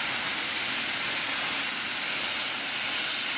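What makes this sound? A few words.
steam train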